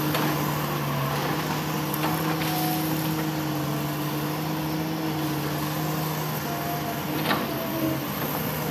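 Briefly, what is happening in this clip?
Hitachi Zaxis 200-5G hydraulic excavator working, its diesel engine running with a steady hum.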